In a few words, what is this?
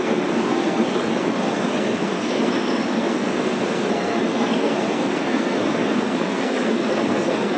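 train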